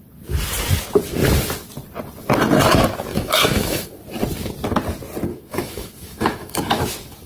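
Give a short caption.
Cardboard box and paper instruction leaflet being handled: irregular rustling, sliding and light knocks, with short quiet pauses.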